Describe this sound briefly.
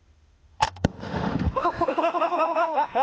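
A rifle shot at a tannerite target.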